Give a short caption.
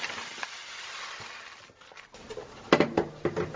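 White rice grains poured from a paper sack into a plastic rice bin.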